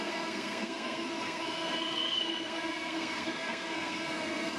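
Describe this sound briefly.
Queensland Rail electric multiple-unit passenger train moving alongside the platform.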